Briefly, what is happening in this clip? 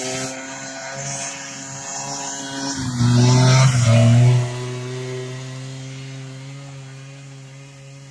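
Arctic Cat Kitty Cat children's snowmobile with its small two-stroke engine running.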